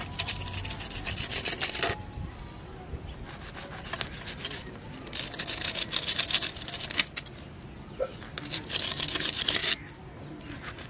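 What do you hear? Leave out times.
Knife blade sawing and scraping through small fish against a rough stone slab, in four bursts of quick short strokes with a few single taps of the blade on the stone between them.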